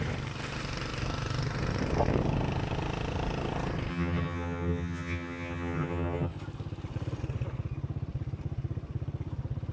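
Motorcycle engine running steadily while riding, with heavy wind rush over the microphone. About two-thirds of the way through, the wind noise cuts off suddenly, leaving the engine's even low pulsing.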